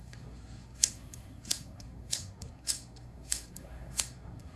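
Orange disposable lighter being flicked over and over: seven sharp strikes of the spark wheel, a little over half a second apart.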